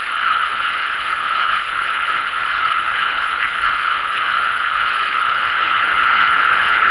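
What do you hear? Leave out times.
Mountain bike rolling down a track.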